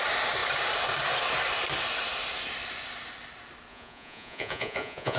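Red-hot saw-blade steel quenched in canola oil: a steady hissing sizzle that dies away as the blade cools. Then, near the end, a quick run of sharp clicks and clatter.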